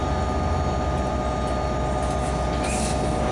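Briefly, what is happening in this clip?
NJ Transit multilevel passenger cars rolling slowly through the station with a steady rumble.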